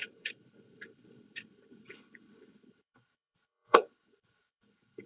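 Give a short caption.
Hand pepper mill grinding black peppercorns.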